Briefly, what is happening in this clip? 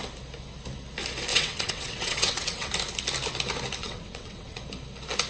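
Plastic Buldak instant-noodle packet crinkling in the hands as it is opened and tipped out over a pot, in repeated crackly stretches.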